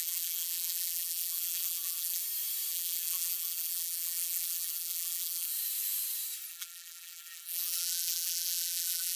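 Electric hand drill running as a small twist bit bores into a rusty metal plate clamped in a vise, a steady motor whine. It stops about six seconds in and starts again about a second later at a higher pitch.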